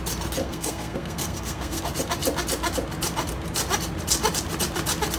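Hand meat saw cutting through pork spine bone where it joins the ribs, rasping in quick back-and-forth strokes, about three a second.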